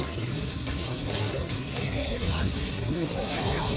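Indistinct chatter of voices at a baseball field, no words clear, over a steady low rumble.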